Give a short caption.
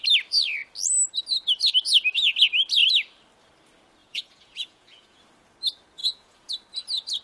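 Male house finch singing.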